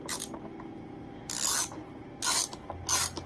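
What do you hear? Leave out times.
Ratcheting screwdriver set to tighten, worked back and forth to drive a screw into a vacuum cleaner's handle.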